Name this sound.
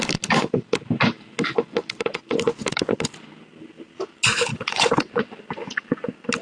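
scratching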